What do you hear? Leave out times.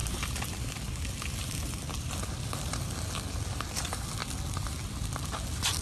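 Small wood fire burning and crackling, with a steady hiss and scattered sharp pops, a few of them louder.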